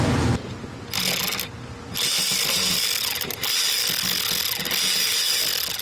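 Hand ratchet clicking rapidly as the solenoid's hold-down bolt is run back in: a couple of short spells, then a longer steady run from about two seconds in.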